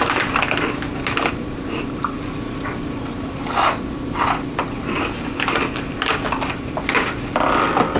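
Crinkly plastic snack bag rustling and veggie chips being crunched while eating: an irregular scatter of short crackles and clicks.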